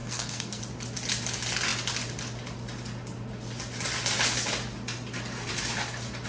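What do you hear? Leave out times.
Thin plastic protective film being peeled off a new tablet and crumpled in the hands.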